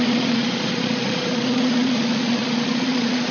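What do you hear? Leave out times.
Small gasoline engine of a walk-behind leaf blower running steadily at speed.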